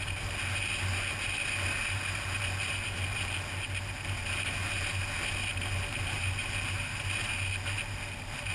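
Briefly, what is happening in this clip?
A car cruising at highway speed, heard from a camera mounted outside on the hood.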